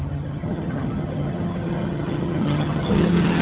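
Motorcycle engine running close by, growing louder toward the end.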